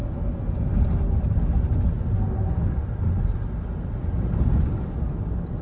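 Steady low rumble of road and engine noise heard inside a taxi cabin cruising at expressway speed.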